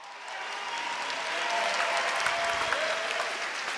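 Audience applauding. The applause rises out of silence over the first second, then holds steady.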